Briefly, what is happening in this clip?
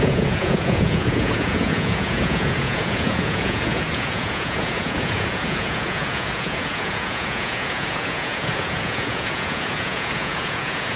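Steady rain with thunder.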